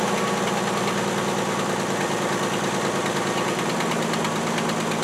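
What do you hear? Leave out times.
1960 Edsel Ranger's engine.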